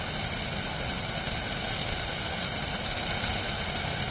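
Steady rushing noise of a swollen, fast-flowing river in flood.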